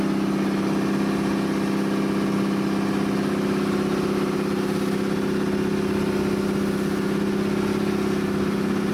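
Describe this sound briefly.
Outrigger boat's engine running steadily under way, a loud drone holding one pitch throughout.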